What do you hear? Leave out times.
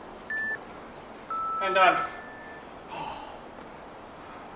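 Workout interval timer counting down.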